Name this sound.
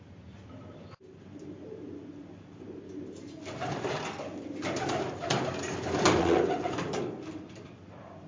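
pigeon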